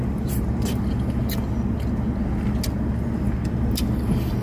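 Steady low hum of a car idling, heard from inside the cabin, with a few short clicks from eating ice cream with a plastic spoon out of a plastic cup.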